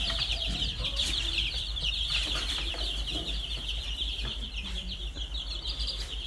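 A brood of about forty to fifty baby chicks cheeping together in a continuous, dense chorus of short, high peeps, with a few light knocks.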